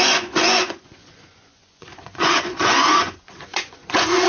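Electric drill boring into the edge of a multiplex plywood board, run in short bursts on the trigger with a pause in the middle, then held running steadily near the end. A sharp click comes shortly before the steady run.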